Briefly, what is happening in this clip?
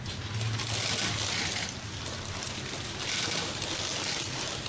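Hands rubbing and sliding over skin and cloth during a massage, in irregular swishing strokes, over a steady low hum.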